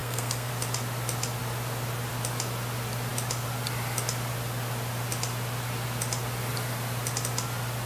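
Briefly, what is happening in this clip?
Computer mouse buttons clicking, irregular and often in quick pairs, as layers and tools are selected in a painting program. A steady low hum runs underneath.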